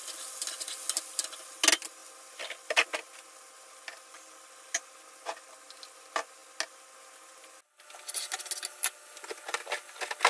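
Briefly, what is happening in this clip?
Kitchen knife knocking and scraping on a wooden cutting board and a frying pan as tomatoes are cut and pushed into the pan, in short irregular knocks over a faint steady hum.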